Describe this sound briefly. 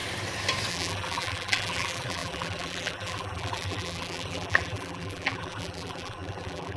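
Chopped tomatoes and chicken sizzling in a hot pot as they are stirred with a spatula.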